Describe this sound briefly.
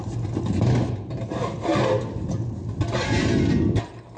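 Scrapes, scuffs and knocks from a large shrink-wrapped cardboard cargo box being tipped and shifted on a tiled floor.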